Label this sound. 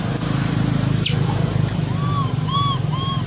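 animal call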